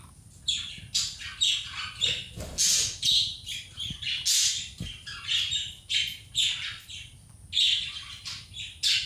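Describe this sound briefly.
A small flock of pet budgerigars chirping and chattering, a dense run of short, high, overlapping calls that goes on without a break.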